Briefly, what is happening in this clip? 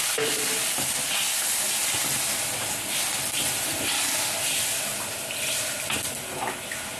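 Sausage and chili paste sizzling in a wok as water is added, stirred with a wooden spatula.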